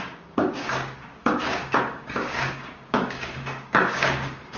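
Kitchen knife chopping crunchy pecans on a bamboo cutting board: about eight sharp, irregular strikes of the blade through the nuts onto the wood.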